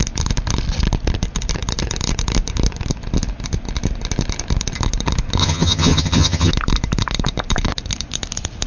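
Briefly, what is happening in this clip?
Long fingernails scratching and tapping a textured snowflake ornament held right at the microphone: a dense, fast, continuous run of crisp scratches and clicks.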